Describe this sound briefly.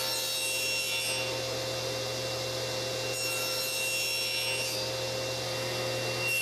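Table saw running steadily, making four short cuts through small pieces of plywood.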